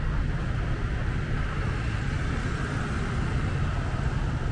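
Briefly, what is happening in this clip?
Steady low rumble of outdoor city ambience with no distinct events, like traffic heard from a walkway.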